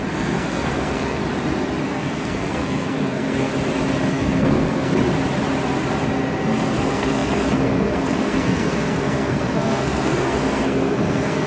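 UV flatbed printer running: a steady whirring hiss and hum from its moving print-head carriage, lamp and fans. The hiss dips briefly about every one and a half seconds.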